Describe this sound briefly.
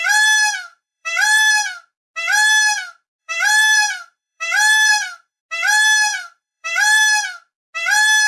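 Peacock calling.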